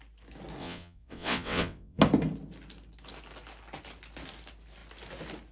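Plastic mailer bags and cardboard packaging crinkling and rustling as a parcel is unwrapped by hand. The loudest rustling comes about one to two seconds in, with a dull thump among it.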